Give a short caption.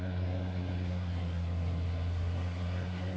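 Ursus 1214 tractor's six-cylinder turbo diesel engine running steadily under load while pulling a plough through the field.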